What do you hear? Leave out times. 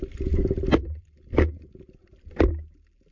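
Muffled underwater water movement heard through a camera's waterproof housing, with many sharp clicks and knocks, some in quick runs.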